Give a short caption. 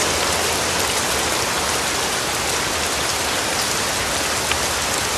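Steady rain falling on wet ground.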